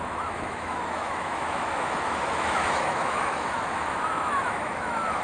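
Distant jet engines of the aircraft carrying Space Shuttle Endeavour, a steady rushing noise that swells a little in the middle. Faint short chirps sound over it.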